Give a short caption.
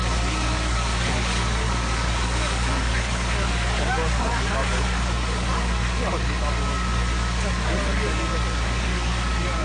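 Fire engine's engine running steadily at idle, a constant low drone with a thin steady whine above it.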